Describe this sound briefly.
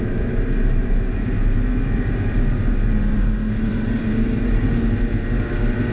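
2013 Scion FR-S's flat-four engine heard from inside the cabin at track pace, its pitch climbing and dropping again and again. A steady low road rumble runs underneath.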